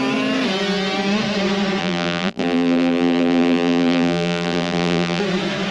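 A pack of 65cc youth motocross bikes revving at held throttle on the starting gate, their engine notes steady with sudden steps in pitch, then rising and wavering as the bikes pull away from the gate near the end. There is a sudden brief cut-out about halfway through.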